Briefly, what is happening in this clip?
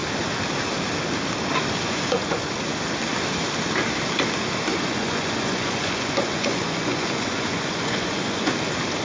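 Beef short ribs sizzling on foil in a covered grill pan: a steady frying hiss, dotted with many small pops and clicks.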